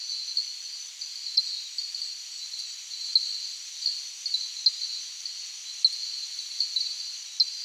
Costa Rica - Alternating tink frogs in stereo
Two tink frogs tinking. Recorded on walk between Playa Cocles and Puerto Viejo de Talamanca. Zoom H2 with highpass filter post-processing.